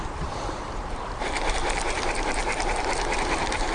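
Baitcasting reel giving a rapid, fine clicking that starts about one and a half seconds in, over the steady rush of river water.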